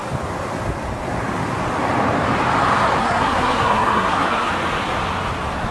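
Nissan B15 Sentra with a QG18DE engine, MagnaFlow stainless exhaust and gutted catalytic converter, driving past along the road. The sound swells as the car approaches, peaks in the middle and fades as it moves away.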